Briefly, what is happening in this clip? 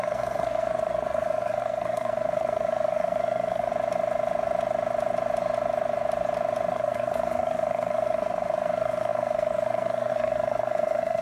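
Kodak Carousel slide projector running with a steady hum from its cooling fan.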